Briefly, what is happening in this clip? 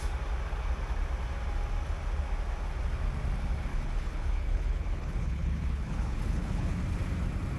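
Heavy diesel big-rig trucks running close by in a slow convoy, a deep steady engine rumble.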